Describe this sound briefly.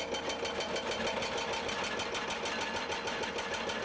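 FINE 20 TOP hydraulic breaker hammering its chisel into rock with rapid, even blows.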